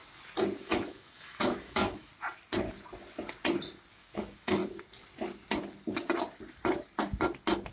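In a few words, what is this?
spatula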